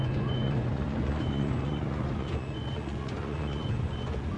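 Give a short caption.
IHI 30VX mini excavator's diesel engine running under load, its hydraulics rising and falling as the arm and bucket work, with a few clanks. A rapid high alarm beeping sounds over it most of the time.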